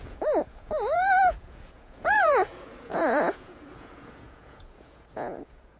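Giant panda cubs calling: a series of short, high calls, each about half a second long, rising and falling in pitch, with short pauses between them.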